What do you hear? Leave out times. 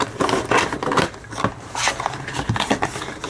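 Cardboard product box being opened by hand: flaps pulled open and the carton handled.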